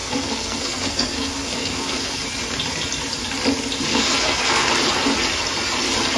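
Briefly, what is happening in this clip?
Large aluminium stockpot of broth and onions boiling on the stove.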